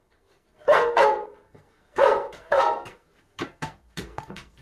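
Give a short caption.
Black schnauzer barking: a run of about eight loud single barks, one rising in pitch.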